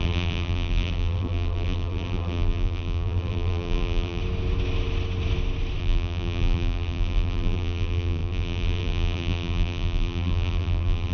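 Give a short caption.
Ferrari F430 Spider's V8 engine running as the open-top car drives along, with wind noise on the microphone.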